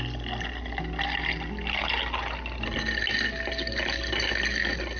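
Iced espresso latte poured from a bottle into a plastic tumbler, the liquid splashing and filling the cup, then a straw stirring it through the lid. A single sharp click about three seconds in.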